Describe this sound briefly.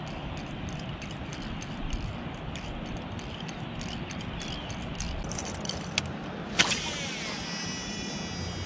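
Fishing reel being cranked to retrieve a topwater lure, with faint regular ticking over the low noise of calm water and open air.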